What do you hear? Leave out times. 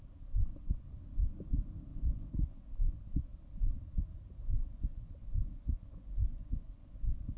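A human heartbeat recorded close up: low thumps repeating in a steady, even rhythm, over a faint steady hum.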